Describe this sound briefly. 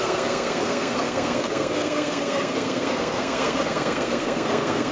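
Go-kart engine running hard at close range, its pitch rising and falling repeatedly as the kart speeds up on the straights and eases off for the corners.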